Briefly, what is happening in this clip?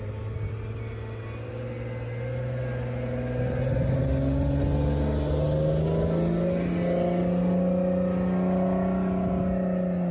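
An off-road Jeep's engine runs steadily.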